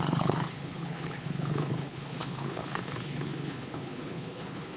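A domestic cat purring faintly, in long pulsing stretches broken by short pauses.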